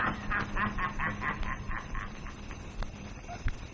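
A man laughing in a quick run of short chuckles, about three a second, fading away over two seconds.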